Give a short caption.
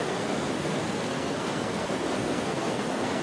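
Steady rush of fast-flowing floodwater from a swollen river.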